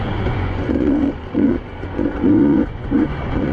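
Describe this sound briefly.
Two-stroke engine of a 2023 KTM 300 enduro dirt bike under way, its revs rising and falling again and again as it is ridden.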